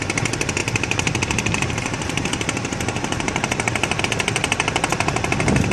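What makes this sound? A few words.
engine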